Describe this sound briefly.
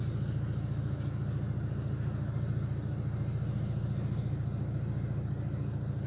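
Engine idling with a steady low drone.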